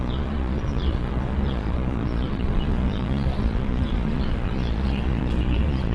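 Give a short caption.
Steady low rumble of city traffic, with small birds chirping again and again above it.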